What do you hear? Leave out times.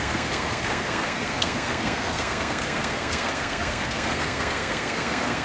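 Steady rain falling, a continuous even hiss with occasional sharp ticks of single drops.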